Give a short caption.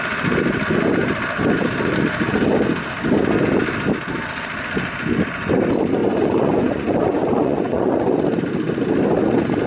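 Single-cylinder diesel engine of a Kubota RT120 two-wheel walking tractor running under load while its mud-caked wheels churn in deep mud, the note surging unevenly.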